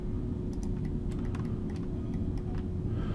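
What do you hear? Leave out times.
Computer keyboard keys and mouse buttons clicking irregularly and faintly as SketchUp tools are switched by keyboard shortcut, over a steady low hum.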